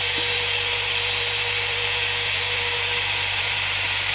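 Trim router motor on a home-built CNC machine running steadily at speed with a V-bit fitted, spinning without cutting before the carve begins; a constant high-pitched whine with a low hum under it.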